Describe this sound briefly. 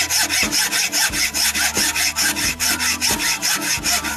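Hacksaw cutting through a plastic garage-door cable cone, in quick, even back-and-forth strokes. The cut is taking the hex top off the cone so that it matches the others.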